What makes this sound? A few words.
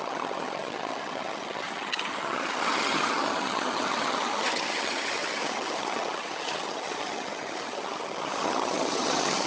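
sea surf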